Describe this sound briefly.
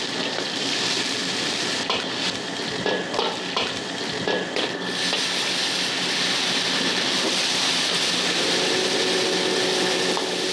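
Metal ladle scraping and clanking against a steel wok as shrimp and pork sizzle in it over a charcoal stove, with clusters of sharp strikes.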